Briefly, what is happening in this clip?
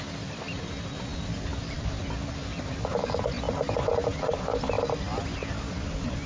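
Waterfowl calling.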